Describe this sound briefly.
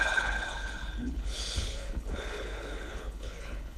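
Eating sounds: a cooked sheep's head pulled apart by hand, the meat and skin tearing from the bone in a series of short, noisy rasps.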